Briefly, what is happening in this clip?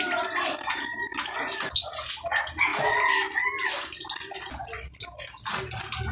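Chickens clucking and calling, with a rooster crowing, over a steady hiss like running or dripping water.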